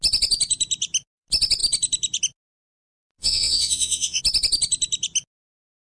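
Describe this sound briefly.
Whistling duck (belibis) calling.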